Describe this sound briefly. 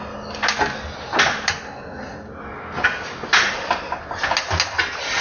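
Footsteps and knocks of someone climbing down steps with metal treads. The clicks and clatters come unevenly.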